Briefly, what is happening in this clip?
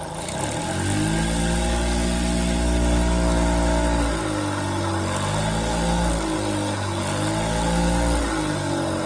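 Small model steam engine running, speeding up and slowing down as its steam supply is varied.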